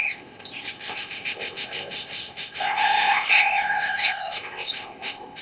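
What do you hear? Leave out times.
Pineapple green-cheeked conures in an aviary: scattered short chirps and clicks.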